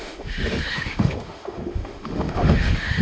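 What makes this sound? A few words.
boat hull waves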